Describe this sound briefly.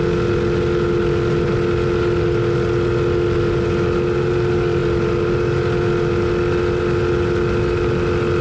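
Racing jet boat's engine running flat out at a steady, unchanging pitch, heard loud from the open cockpit, with a rushing noise underneath.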